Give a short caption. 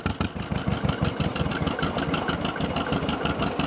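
Two-cylinder John Deere tractor engine running with an even putt-putt beat.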